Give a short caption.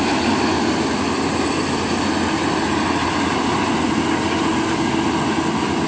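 Tracked corn combine harvester running steadily under load, its engine and threshing machinery working as it cuts through dry standing corn.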